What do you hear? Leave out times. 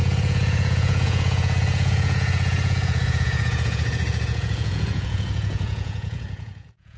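BMW F900R's 895 cc parallel-twin engine idling steadily.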